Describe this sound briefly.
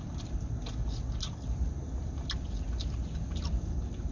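A person chewing a bite of a spinach and feta tortilla wrap with the mouth closed, with scattered wet mouth clicks and smacks at irregular intervals over a steady low rumble.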